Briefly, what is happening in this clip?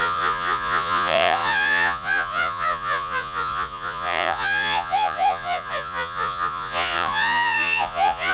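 A woman laughing hard and uncontrollably: a long run of high, shrieking cackles that rise and fall in pitch.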